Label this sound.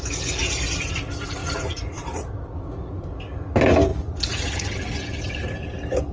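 water pouring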